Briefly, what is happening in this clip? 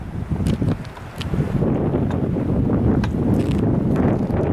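Wind buffeting the microphone in gusts, a rumbling noise that rises and falls.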